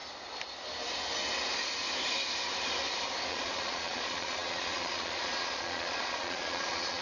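Class 390 Pendolino electric train passing close at speed: a loud rush of air and wheels on rail that swells about half a second in and holds steady, then cuts off abruptly near the end.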